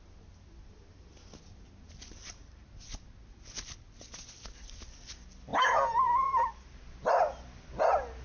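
A beagle barking: one loud bark drawn out into a held, yowling note about five and a half seconds in, then three short sharp barks in quick succession near the end. Faint scuffling sounds come before the barks.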